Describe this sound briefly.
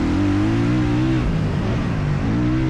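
Motocross dirt bike engine under hard riding, its pitch climbing and dropping again and again as the throttle is opened and shut through the laps, over a steady low rumble.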